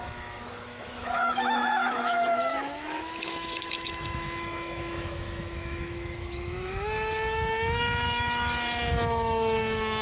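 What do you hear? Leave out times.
Electric brushless motor and pusher propeller of a small RC plane flying overhead.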